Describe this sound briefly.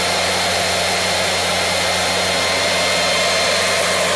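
Williams WR27 auxiliary power unit gas turbine running steadily at speed: a loud, even rush with fixed high whining tones over a low hum. The hum comes from its load compressor stalling, as the bleed air is closed off.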